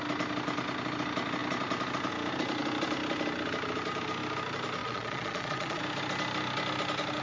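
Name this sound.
dirt bike engine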